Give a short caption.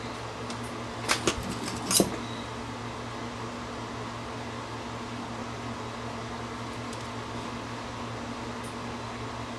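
Steady mechanical hum, like a running fan or mains-powered bench equipment.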